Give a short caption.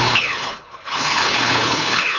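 Cordless drill boring through steel plate where it meets a weld bead. The drill runs in several short bursts.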